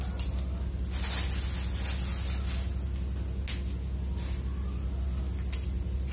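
Green beans being snapped by hand while they are trimmed: three sharp snaps spread out over several seconds, with soft rustles twice, over a steady low hum.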